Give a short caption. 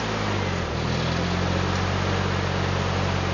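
Ford Ranger engine cranking briefly on a portable jump starter because its battery is dead.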